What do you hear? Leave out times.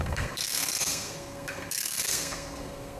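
Ratchet of a click-type torque wrench clicking in short runs as the camshaft bearing-cap bolts on a Mitsubishi 4G63 DOHC cylinder head are tightened in sequence.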